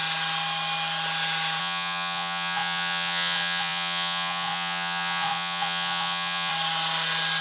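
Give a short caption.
DR-226N pneumatic dual-action sander running at speed with a steady whine and air hiss.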